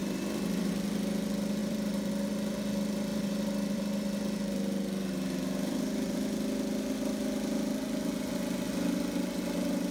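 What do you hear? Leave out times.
Ducati Panigale V4 R race superbike's V4 engine idling steadily, with no revving.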